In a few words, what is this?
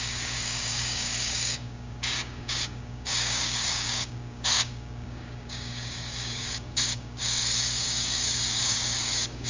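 airbrush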